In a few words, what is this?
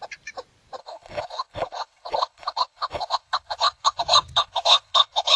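chukar partridge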